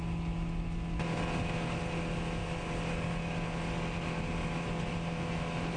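Yamaha 115 four-stroke outboard motor running at a steady cruising speed, a constant drone with wind rumbling on the microphone. About a second in, a brighter rush of hiss joins it.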